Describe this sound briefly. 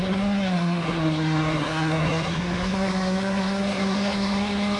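Diesel pickup truck engine at full throttle pulling a sled.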